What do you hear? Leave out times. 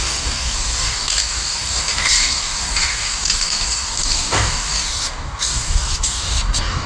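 Aerosol spray-paint can hissing as black paint is sprayed onto a brick wall, long near-continuous sprays broken by a few short pauses.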